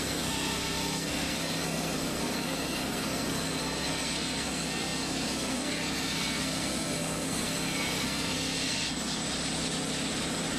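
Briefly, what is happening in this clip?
Norwood LumberPro portable band sawmill running steadily, its engine under load as the band blade cuts across a bundle of upright logs to slice off wood cookies.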